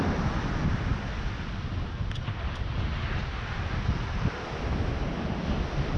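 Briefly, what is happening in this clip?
Ocean surf washing onto a sandy beach, a steady noisy rush, with wind buffeting the microphone and adding a low rumble.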